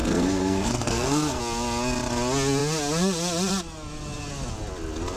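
2003 Yamaha YZ125's 125 cc single-cylinder two-stroke engine revving hard under acceleration, its pitch rising and wavering with the throttle. About three and a half seconds in it drops off as the throttle closes, then climbs again near the end, with wind rushing over the microphone.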